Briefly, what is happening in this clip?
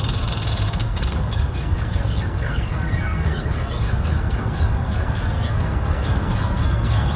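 Outdoor nature ambience with birds chirping over a steady high hiss and a low rumble.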